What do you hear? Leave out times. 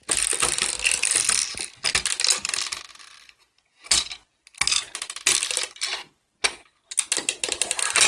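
Plastic LEGO pieces being picked up, shuffled and set down on a baseplate and wooden table: spells of clicking and clattering with short quiet gaps between.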